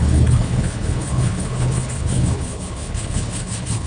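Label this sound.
wire handling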